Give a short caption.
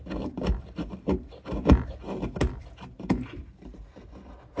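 A camp knife blade shaving curls off a stick of Sherpa fire-starting wood, a run of short, irregular scraping strokes.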